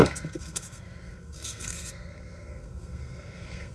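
Small craft supplies handled on a tabletop: one sharp tap just after the start, then a brief scrape about one and a half seconds in.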